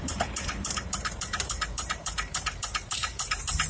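Low road rumble inside a moving car's cabin, with a quick, uneven run of light ticks, several a second.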